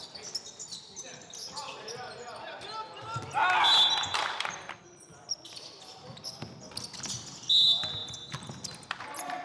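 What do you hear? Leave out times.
Basketball game sounds on a hardwood gym floor: a ball bouncing and players' voices echoing in the hall.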